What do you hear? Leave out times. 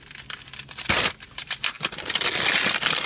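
Paper wrapper of a chocolate bar being opened by hand and the foil inside crinkling.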